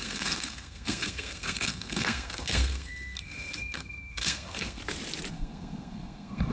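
Crackling and crunching like dry brush and leaves being crushed, sharp snaps several times a second, with a faint high whistle held for about a second near the middle. Near the end the sound changes: the high whistle of an elk bugle begins, climbing in steps.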